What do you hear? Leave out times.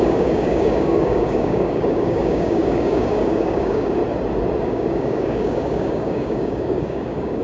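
R68A New York City subway train pulling out of an underground station.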